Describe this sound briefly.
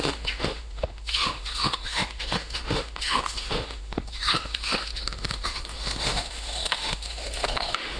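A person biting and chewing a block of frozen shaved ice: loud, rapid, continuous crunching, over a steady low hum.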